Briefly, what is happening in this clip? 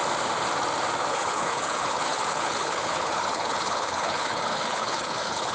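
Inboard engine of a wooden fishing boat chugging steadily as the boat motors in, under an even rush of wind and surf noise.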